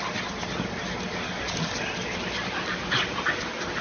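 Two small dogs play-wrestling, making faint dog noises, with a cluster of sharper sounds about two and a half seconds in.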